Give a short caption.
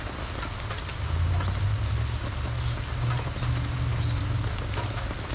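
Steady rain falling on leaves and ground, with many scattered drops ticking close by, and water spilling over the rim of a birdbath fountain.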